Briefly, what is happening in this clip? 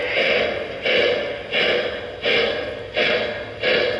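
Simulated steam-locomotive chuffing from the onboard sound system of a Lionel Legacy brass hybrid 4-4-0 O-gauge model as the train runs.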